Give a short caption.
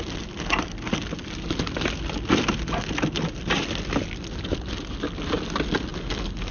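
Plastic trash bags rustling and crinkling, with clatters of plastic items, as gloved hands dig through a curbside trash pile.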